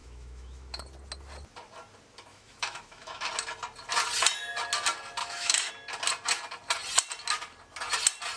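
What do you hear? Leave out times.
Metal cartridge tubes clinking and knocking against each other and against a steel magazine rack as they are handled and loaded.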